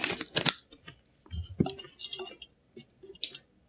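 A plastic snack wrapper crinkling briefly as it is set down, then a light knock and small clicks from handling a stainless steel tumbler with a straw.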